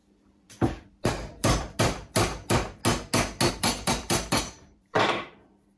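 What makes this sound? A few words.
hammer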